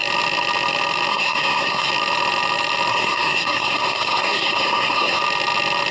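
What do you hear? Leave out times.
Seagate Medalist ST31276A IDE hard drive running with a steady spindle whine.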